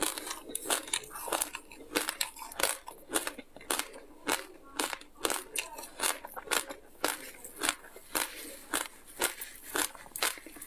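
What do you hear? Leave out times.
Close-up crunching and chewing of frozen passion fruit coated in black sesame seeds.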